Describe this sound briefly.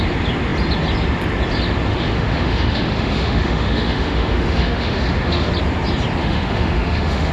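Steady outdoor ambience, a low rumble and hiss like distant traffic.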